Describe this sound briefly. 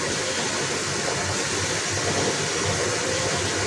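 Steady rushing sound of a covered pan of beef and vegetables simmering and sizzling on a gas stove after a splash of water.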